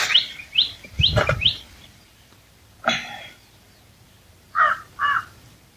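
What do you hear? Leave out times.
Outdoor birds calling faintly.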